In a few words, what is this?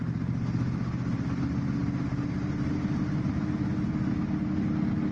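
car engine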